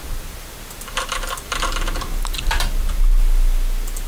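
Computer keyboard being typed on: a quick run of key clicks from about a second in until nearly three seconds in.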